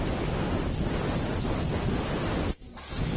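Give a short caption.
Compressed-air blow gun blasting through a car radiator's fins to clear packed dirt.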